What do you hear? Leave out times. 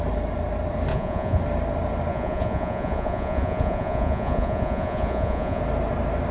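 Mercedes-Benz O 530 GL CapaCity articulated bus with a broken differential.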